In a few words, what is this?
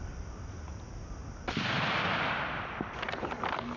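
coyote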